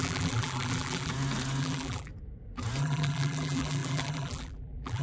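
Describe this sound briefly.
Electric herb grinder running in three bursts.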